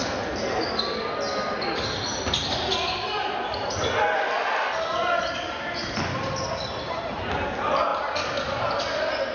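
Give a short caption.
Live game sound of a basketball game in a gym: players' and crowd voices calling out over one another, and a basketball bouncing on the hardwood court in repeated knocks, all echoing in the large hall.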